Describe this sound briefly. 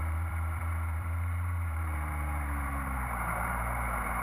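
Motor and propeller of a radio-controlled model plane, heard from its onboard camera together with the rush of air.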